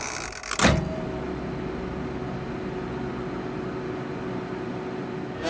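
Microwave oven switched on: a sharp click about a second in, then a steady electric hum as it runs, cut by another click just before the end.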